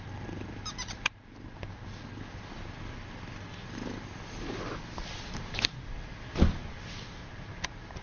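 Bengal kitten purring steadily, with a few sharp clicks and knocks from movement on the bed and a loud thump about six and a half seconds in.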